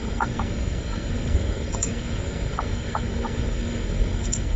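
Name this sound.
computer mouse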